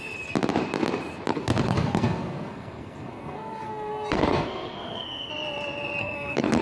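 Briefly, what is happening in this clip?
Aerial fireworks shells bursting.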